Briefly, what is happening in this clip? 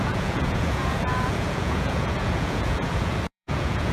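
Steady, dense rushing of a huge waterfall, Niagara's Horseshoe Falls, heard from beside the brink where the river pours over the edge.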